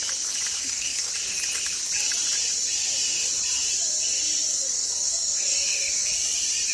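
Insect chorus: a steady high-pitched buzz with a second, lower insect trill pulsing on and off about twice a second.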